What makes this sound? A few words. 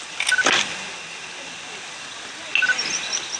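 sack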